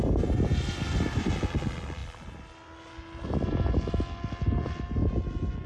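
Raw 420 radio-controlled helicopter flying overhead: a thin, steady high whine from its rotor and motor. Gusty wind rumbles on the microphone, easing off about two and a half seconds in and returning a second later.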